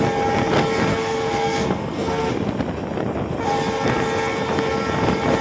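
Train horn sounding as the express runs through a station without stopping. It gives a long blast, a short one a little after one and a half seconds in, and another long blast from about three and a half seconds in. The blasts carry over the steady rumble of the coaches on the rails and wind on the microphone.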